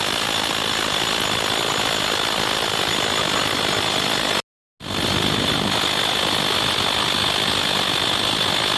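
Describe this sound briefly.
Chicago Pneumatic CP 0009 pneumatic rotary hammer, fitted with a muffler, drilling into hard rock. It runs steadily.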